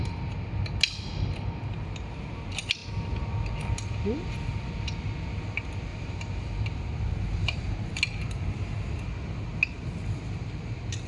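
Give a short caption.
Metal clinks and taps from hand tools and hardware as an Allen key works the pivot bolt of an electric scooter's folding mechanism. About a dozen irregular sharp clicks sound over a steady low hum.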